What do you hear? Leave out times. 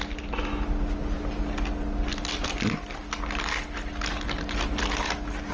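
Trading-card stickers being shuffled and handled, with irregular quick clicks of card edges and the crinkle of paper pack wrappers, over a faint steady hum.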